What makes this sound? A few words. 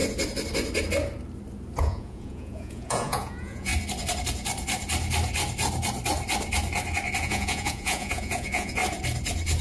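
fish scaling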